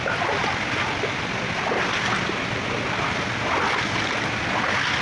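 Steady rushing water noise from muddy floodwater after heavy rain, with a few faint splashes.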